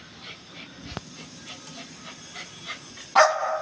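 A small shaggy dog, a Lhasa Apso, barks once near the end. Before the bark there are only faint scattered clicks.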